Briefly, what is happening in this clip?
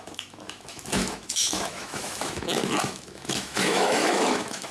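Box cutter slicing and scraping through packing tape around a cardboard box.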